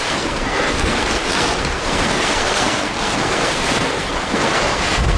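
Wind buffeting the microphone in low rumbling gusts, strongest about five seconds in, over a steady rush, with soft rustles repeating every half second or so.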